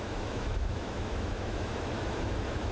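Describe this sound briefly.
Heavy storm surf crashing and churning, with strong wind buffeting the microphone in a deep, uneven rumble.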